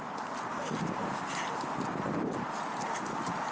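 Two short bursts of a woman's laughter over a steady background hum.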